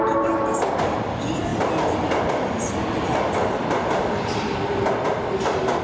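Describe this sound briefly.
Osaka Metro 22 series subway train entering the station and braking: wheels clattering over rail joints and points, with the traction motor whine slowly falling in pitch as it slows.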